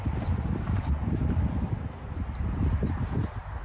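Uneven low rumble of wind buffeting a handheld camera microphone, with soft scuffs of handling noise as the camera is carried along.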